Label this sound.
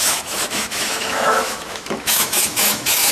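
scrubbing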